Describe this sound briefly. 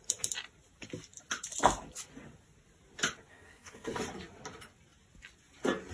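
Knives and leather sheaths being handled and laid down on a leather mat.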